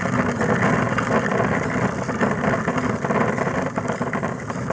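Hand-turned granite millstone, the upper stone spun fast by a wooden stick handle and grinding against the lower stone: a continuous rough stone-on-stone rumble as bird seed is cracked between the stones.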